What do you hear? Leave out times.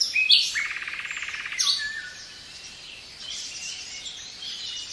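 Songbirds singing.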